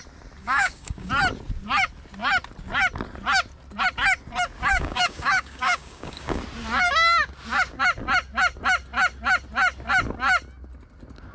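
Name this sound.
goose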